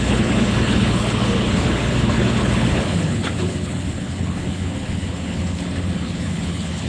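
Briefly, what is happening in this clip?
Hino 260 JD dump truck's six-cylinder diesel engine running, heard from inside the cab.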